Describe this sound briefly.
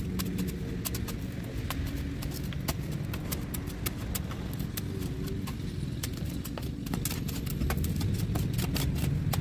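Steel shovel digging into dry garden soil, with many short scraping strikes and clinks as the blade bites into dirt and small stones. A steady low rumble runs underneath.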